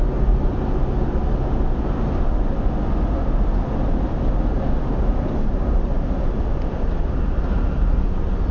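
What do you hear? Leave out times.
Steady road and engine rumble heard from inside the cabin of a moving car.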